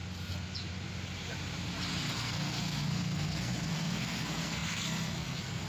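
A low engine drone that swells about one and a half seconds in and eases off near the end, with a few faint high bird chirps.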